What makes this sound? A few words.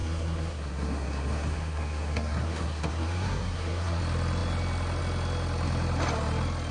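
backhoe loader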